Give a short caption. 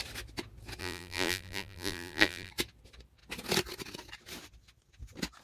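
Utility knife blade drawn along a ruler, lightly scoring cardboard: a faint run of short, irregular scratching strokes.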